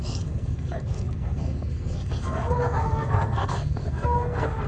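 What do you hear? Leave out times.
A dog whining.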